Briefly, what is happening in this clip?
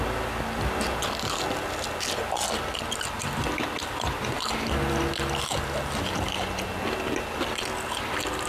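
Close-up chewing of Little Caesars stuffed-crust pizza crust and Crazy Bread dipped in ranch, with many small wet mouth clicks and smacks.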